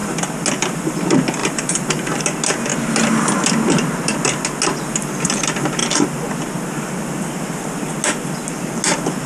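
Scattered, irregular metal clicks and taps as a slot cutter bit is worked loose and removed from a router in a router table. The bit and tools knock against the collet and the metal insert plate, with two sharper clicks near the end.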